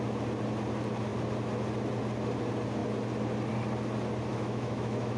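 A steady mechanical hum: a constant low drone with a second tone above it and a haze of noise, unchanging throughout.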